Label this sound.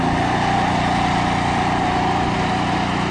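power trowel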